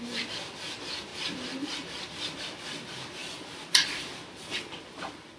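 A small scrub brush scrubbing a greasy painted wooden cabinet door in quick, even strokes, about three a second, loosening built-up kitchen grease with surface cleaner. Faint, with a sharp click about three and a half seconds in.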